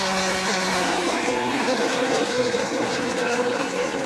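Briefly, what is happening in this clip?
Supercharged 6-litre race boat engines running flat out at racing speed: a loud, steady engine drone of several stacked tones whose pitch drifts slightly as the boats pass.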